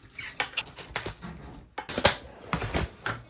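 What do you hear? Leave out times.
Unpacking noises from a smart scale's cardboard box and paper insert: rustling, scraping and irregular sharp clicks and taps.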